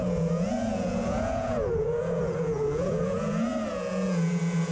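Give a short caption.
FPV quadcopter's brushless motors (KO Demon Seed 2208 2550KV) and propellers whining. The pitch swoops up and down with the throttle, with a low rumble underneath.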